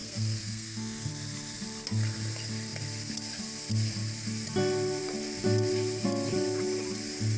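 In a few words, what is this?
frying rice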